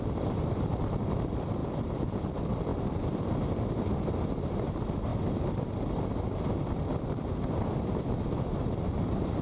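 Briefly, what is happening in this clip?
Steady rush of wind buffeting a hood-mounted camera's microphone on a car travelling at speed, over the low rumble of the car and its tyres on the track.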